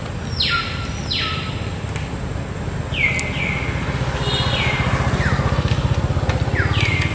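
A bird giving short calls that slide sharply down in pitch, about eight of them at uneven gaps, over a low steady hum. Near the end a motorbike passes close and its engine noise swells suddenly, becoming the loudest sound.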